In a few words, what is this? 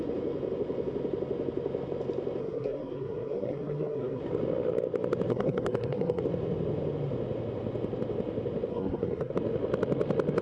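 helicopter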